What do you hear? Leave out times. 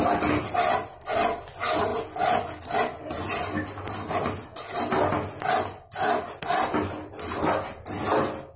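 A long wooden spoon scraping and stirring round an aluminium kadai in quick repeated strokes, working gram flour into hot sugar syrup.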